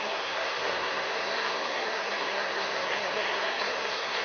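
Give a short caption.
Union Pacific diesel-hauled freight train passing close by.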